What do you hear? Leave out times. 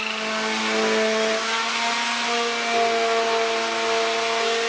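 Electric jigsaw cutting thin plywood, the motor whining up as it starts.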